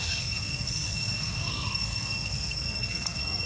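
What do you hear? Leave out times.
Outdoor ambience: a steady high insect drone over a low rumble.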